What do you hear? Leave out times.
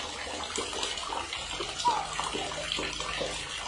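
Water splashing and running in a bathtub.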